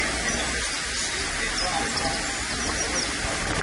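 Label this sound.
bird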